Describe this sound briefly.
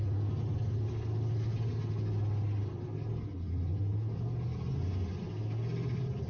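Demolition-derby pickup truck engines running in a steady low rumble, the pitch wavering slightly as they are revved.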